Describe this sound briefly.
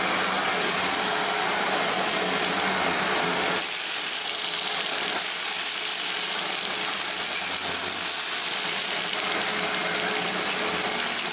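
Hoover WindTunnel self-propelled bagless upright vacuum cleaner (model U6630) running steadily as it is pushed over carpet.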